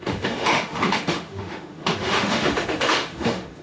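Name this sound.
frying oil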